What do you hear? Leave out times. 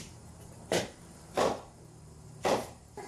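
Axe chopping firewood by hand.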